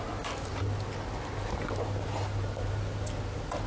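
Light, irregular clicks and taps, roughly one to two a second, from a stainless-steel diver's watch and bracelet being handled in the fingers.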